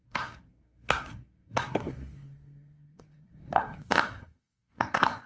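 Silicone pop-it and simple-dimple fidget toy bubbles being pressed by fingers, a series of about nine separate soft pops at uneven intervals.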